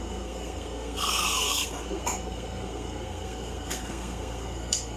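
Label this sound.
aerosol can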